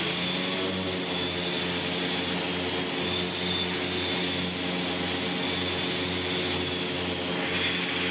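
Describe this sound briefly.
Cabin drone of a light twin-engine piston aircraft's engines and propellers, heard through the cockpit.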